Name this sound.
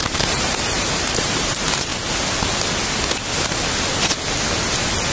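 hiss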